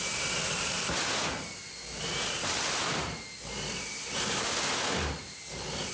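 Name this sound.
jet engine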